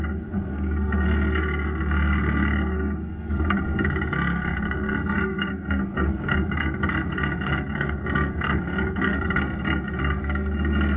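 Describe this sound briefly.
Fishing boat's engines running steadily.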